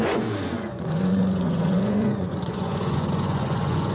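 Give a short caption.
Alcohol funny car's supercharged V8 idling with a deep, steady beat.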